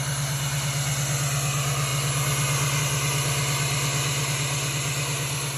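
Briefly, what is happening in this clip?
LMM Duramax 6.6-litre V8 turbo-diesel idling steadily, heard at the exhaust tip.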